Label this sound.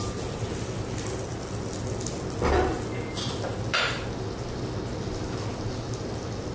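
frying pan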